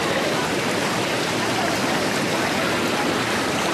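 Steady rush of running water in a spa's bathing pool.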